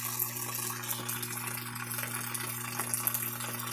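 Water pouring from the inlet into the drum of a top-loading washing machine as it fills near the end of its fill, a steady rushing with a constant low hum underneath.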